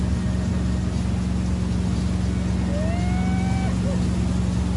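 Motorboat engine running steadily at speed, a low drone over the rush of water. A person gives a short high call about three seconds in.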